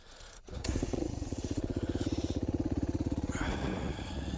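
Suzuki RMX450 dirt bike's single-cylinder four-stroke engine starting up, catching about half a second in, then idling with a steady even pulse.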